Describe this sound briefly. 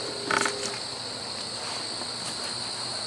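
Steady high trill of a chorus of night insects, such as crickets, running on without a break.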